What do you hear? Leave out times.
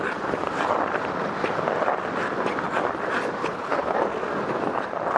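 Hockey skates gliding and scraping on rink ice, with a steady rush of air over the microphone as the wearer skates.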